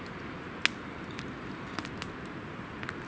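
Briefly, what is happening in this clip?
Campfire crackling: a handful of sharp, irregular pops over a steady hiss.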